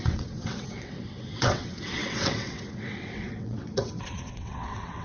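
Mostly quiet, with a few light clicks of metal kitchen tongs; the sharpest comes about one and a half seconds in and a smaller one about four seconds in.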